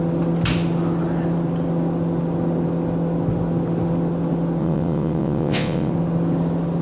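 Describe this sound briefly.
A steady low electrical hum.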